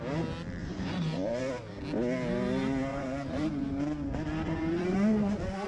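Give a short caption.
Motocross bike engine running hard under the rider, its pitch climbing and dropping several times with the throttle and gear changes.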